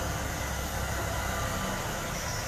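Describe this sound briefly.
Handheld hair dryer running steadily, a constant rush of blown air with a low motor hum and a faint whine.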